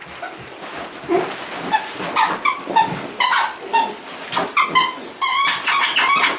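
Dogs yipping and squealing in rough play: short high-pitched yips from about one and a half seconds in, then a quick run of squeals near the end.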